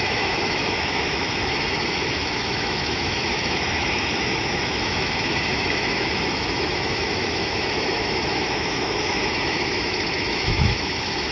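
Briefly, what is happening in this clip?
Steady outdoor ambience.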